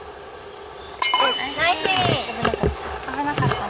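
A golf ball drops into the hole's cup with a sharp clink about a second in, and women's voices then exclaim.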